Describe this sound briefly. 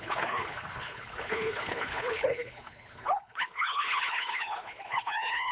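Water splashing and sloshing as several girls wade and scramble in a shallow inflatable pool, with excited high-pitched yelling and shrieks over it.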